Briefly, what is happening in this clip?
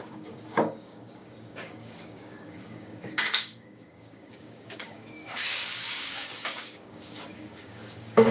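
Corded electric drill run in two short bursts, its pitch wavering, boring into the bottom track of a sliding wardrobe door.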